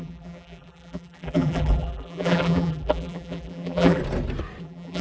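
Heavy metal clunks and scrapes, four or five of them, as an engine hanging from a hoist chain is rocked by hand to free it from the pickup's bell housing.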